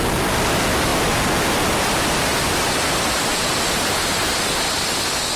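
Thousands of jet balloons released at once, air rushing out of them as they fly, in a loud, steady hiss that eases slightly near the end.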